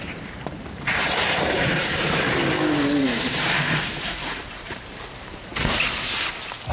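Snowboard sliding and scraping over a snow-covered roof, with snow spraying off the edge, then one sharp, loud impact about five and a half seconds in: the rider's hard crash landing on the packed snow below.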